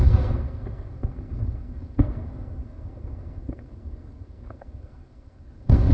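Aerial firework shells bursting: two loud booms about six seconds apart, each trailing off over about a second, with a smaller bang between them.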